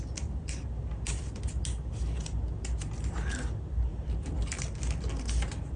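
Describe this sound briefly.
Origami paper crinkling and rustling as hands fold and crease it: faint, irregular crackles with a few sharper snaps.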